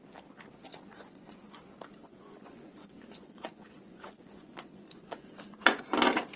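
Mouth sounds of someone eating bread topped with fried crickets: soft, scattered clicks and smacks of chewing. A louder, noisier sound of about half a second comes a little after five and a half seconds in.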